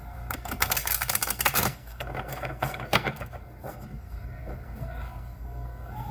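A deck of oracle cards being shuffled by hand: a quick patter of card edges clicking for over a second, starting about half a second in, then a few more clicks around three seconds.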